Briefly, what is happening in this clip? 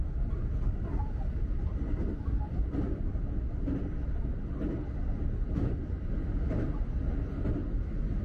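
Electric commuter train running along the line, heard from inside the front car.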